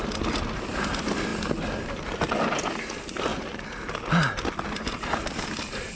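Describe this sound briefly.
Mountain bike riding fast down a dirt singletrack, heard through a GoPro action camera on the rider: a steady rush of tyres rolling over dirt and leaves, with constant clicks and knocks from the chain and bike parts rattling over bumps.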